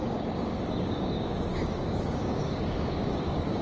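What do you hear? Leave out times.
Steam locomotive approaching slowly, a steady low rumble that grows a little louder, with small birds chirping over it.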